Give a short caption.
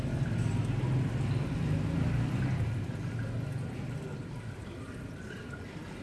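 Marine aquarium's water circulation: water running and trickling steadily with a low hum.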